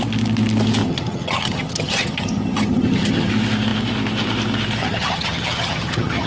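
Crunching footsteps on dry leaves and stone with scattered clicks as fish-food pellets are shaken out of a plastic jug scoop, over a steady low hum.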